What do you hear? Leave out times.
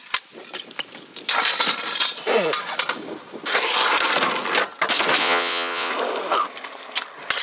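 Stunt scooter wheels rolling over concrete, with a string of sharp clacks and scrapes from tricks and landings.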